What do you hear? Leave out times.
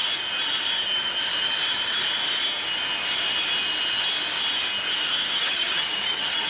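Electric alarm bell ringing loud and unbroken.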